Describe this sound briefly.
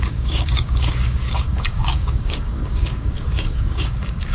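Close-up chewing and crunching of spicy salmon salad.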